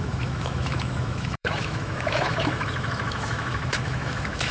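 Water sloshing as feet wade through a shallow muddy channel, and a hoe chopping into the mud bank, with two sharp knocks about three and a half and four and a half seconds in, over a steady low rumble.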